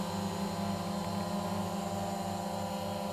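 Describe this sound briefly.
Quadcopter drone hovering.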